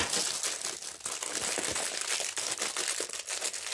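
Plastic packaging crinkling and tearing as it is cut and pulled open, a steady run of sharp crackles that stops abruptly at the end.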